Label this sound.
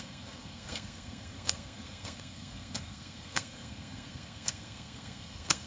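knocks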